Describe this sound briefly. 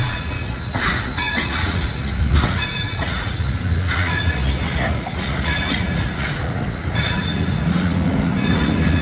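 Steam excursion train, its passenger coaches pulled by Baldwin 0-6-0 switcher No. 26, rolling past and away on the rails with a steady rumble.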